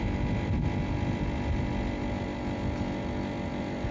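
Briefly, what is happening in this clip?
Night-time city ambience heard from high up: a steady hum of distant traffic and machinery with several faint steady tones.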